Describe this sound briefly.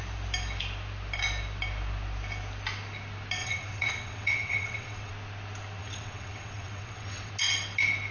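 Metal spoon clinking and scraping against a ceramic plate while the last of the fried noodles are gathered up: scattered light chinks.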